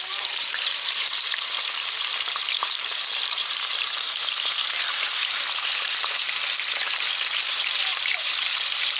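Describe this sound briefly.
Whole marinated fish frying in very hot oil in a pot: a steady sizzle with fine crackling.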